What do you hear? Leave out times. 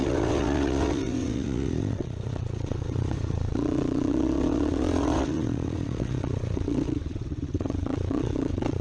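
Yamaha Warrior 350 ATV's single-cylinder four-stroke engine running under way, the revs rising and falling with the throttle.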